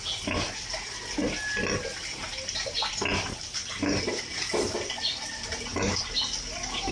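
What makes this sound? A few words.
pig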